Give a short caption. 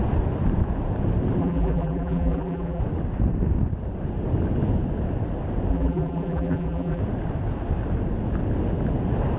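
Rushing wind buffeting the microphone of a GoPro carried at skiing speed, mixed with the hiss and scrape of Fischer RC4 skis on packed snow.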